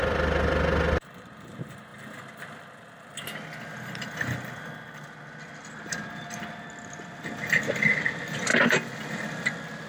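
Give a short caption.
Tractor-driven Griffith Jungle Buster chain slasher running, its rotor of steel cutting chains turning as it cuts gorse and rushes.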